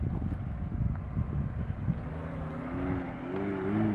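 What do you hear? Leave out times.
Lada Niva's engine running as the car drives past close by and moves away, fading out.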